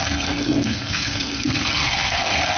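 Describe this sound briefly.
Spoonfuls of appe batter sizzling in hot oil in the cavities of an appe (paniyaram) pan.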